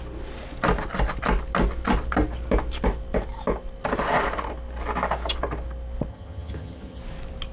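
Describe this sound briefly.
A metal spoon scraping and scooping the thick frost built up inside a freezer.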